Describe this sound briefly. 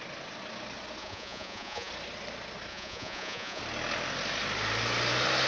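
A car driving past on a wet road.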